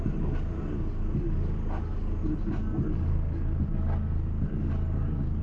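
Two American Bass XMAX 12-inch subwoofers in a car's trunk playing a rap track at high volume, heard from outside the car: a heavy, steady bass with a muffled beat and vocal on top.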